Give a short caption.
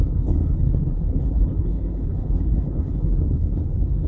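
Car cabin noise while driving: the low, steady rumble of the engine and tyres heard from inside the car.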